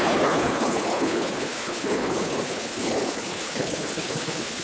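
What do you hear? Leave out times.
Steady rain hiss.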